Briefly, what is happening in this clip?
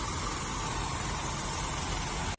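A steady background hum of a bus terminal.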